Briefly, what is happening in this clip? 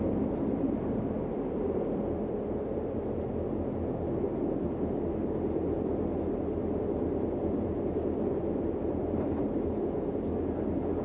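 Interior running noise of a metre-gauge electric passenger train under way: a steady rumble of wheels on rail with a held hum from the drive.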